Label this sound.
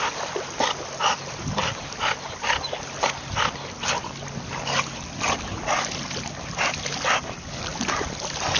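dog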